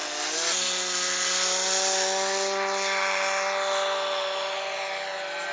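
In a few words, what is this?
model airplane engine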